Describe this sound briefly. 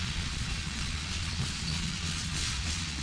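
Freight train of hopper cars rolling past: a steady, heavy rumble of steel wheels on rail.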